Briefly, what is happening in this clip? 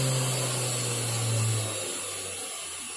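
500 W 48 V DC CNC spindle motor running steadily at full speed, about 12,000 rpm, a steady hum with the rush of its cooling fan.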